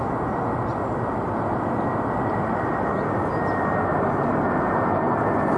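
Delta Boeing 767's twin turbofan engines on landing approach: a steady rushing roar with a thin high whine, growing steadily louder as the jet closes in overhead.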